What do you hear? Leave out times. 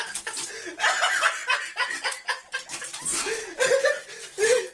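A person laughing and chuckling in short broken bursts, with scattered light knocks.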